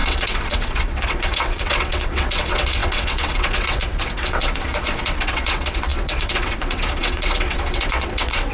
Muzej norosti, Museum des Wahnsinns, courtyard, Trate, Slovenia - rain on horizontal part of a strange chimney